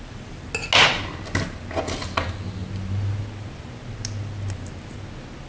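Small hand tools and phone parts being handled: one sharp click about a second in, then a few softer clicks and light scraping, as metal tweezers and a toothpick work on a smartphone's detached display.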